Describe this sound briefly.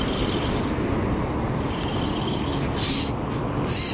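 Steady rushing noise of surf and wind at the shore.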